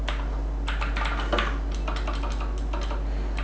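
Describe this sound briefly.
Computer keyboard being typed on.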